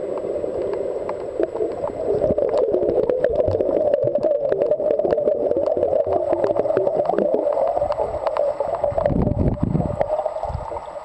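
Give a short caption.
Muffled underwater water noise picked up by a submerged waterproof compact camera.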